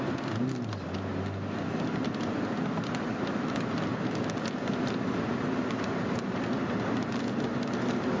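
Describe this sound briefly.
Car interior noise while driving in heavy rain: the engine and the tyres hissing on the wet road, with rain striking the windshield.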